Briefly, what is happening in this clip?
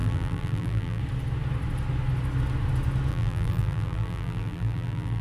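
Inside a 2010 Mercedes-Benz Conecto LF city bus under way: its OM926LA inline-six diesel and ZF 6HP502 automatic gearbox drone steadily, with a few short rattles from the bus's fittings.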